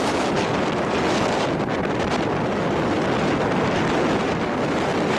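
Wind buffeting the microphone: a loud, steady noise, heaviest in the low range.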